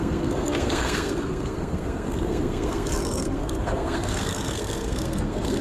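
Steady rush of river water with wind buffeting the microphone, and a few brief louder hisses.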